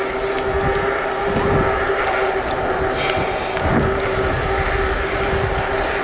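A steady mechanical hum holding one pitch, over a low, uneven rumble of wind on the microphone.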